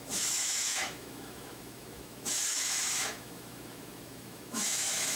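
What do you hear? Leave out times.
A man's forceful breathing during a set of heavy barbell bench press reps.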